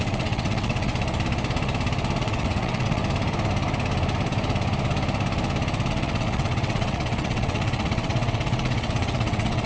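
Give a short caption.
Portable engine-driven rice thresher running steadily and loudly as bundles of harvested rice stalks are fed into its spinning drum: a constant engine hum under a dense rattle.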